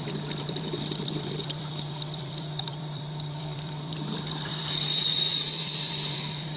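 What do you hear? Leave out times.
Underwater sound of scuba diving.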